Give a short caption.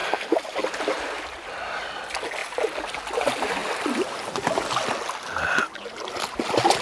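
A hooked Arctic char thrashing and splashing in shallow river water as it is reeled in, heard as irregular splashes and sloshes.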